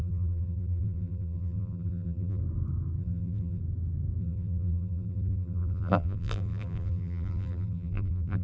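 Steady low rumble, with a sharp knock about six seconds in and several lighter clicks after it, from fishing gear being handled in a plastic kayak.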